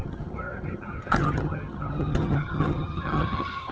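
Steady road and engine rumble of a moving car heard from inside the cabin, with indistinct voices over it.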